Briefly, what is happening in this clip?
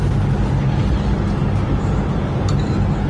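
A steady low hum.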